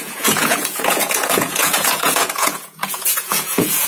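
Quick, irregular clicking and rattling of bottles and containers being handled on a fridge's door shelf, dense for the first few seconds and then sparse, over a faint steady low hum.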